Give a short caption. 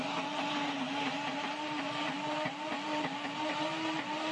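High-speed blender motor running loudly and steadily while grinding almonds in its jar into almond butter; its hum dips in pitch slightly again and again as the nuts load the blades.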